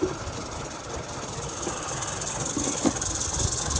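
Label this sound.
steam locomotive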